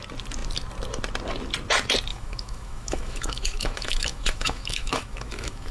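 Close-miked eating of small cooked sea snails: wet chewing and mouth sounds with irregular sharp clicks of shells being handled and the meat picked out with a toothpick, two of the clicks louder than the rest.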